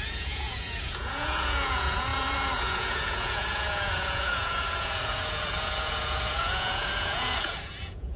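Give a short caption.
Electric gear motors of a Huina 1593 RC excavator whining as the arm and bucket dig, the pitch wavering up and down with the load.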